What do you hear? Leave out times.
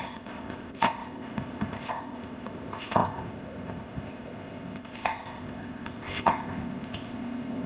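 Chef's knife cutting pineapple into chunks, each stroke ending in a sharp knock on a wooden cutting board.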